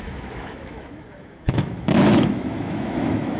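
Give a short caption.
Fireworks going off.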